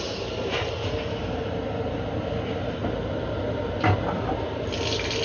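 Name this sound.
faucet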